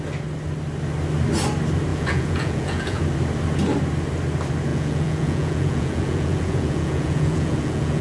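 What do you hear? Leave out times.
Steady machine hum of a shop motor running, with a few metallic clanks as steel automatic-transmission parts such as a clutch drum are handled and set down on a steel grate.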